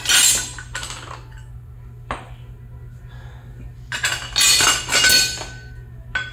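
Metal hand tools and parts clinking and clattering on a concrete floor as sockets and a gear puller are picked up and set down, in several separate bursts with a longer cluster near the middle. A steady low hum runs underneath.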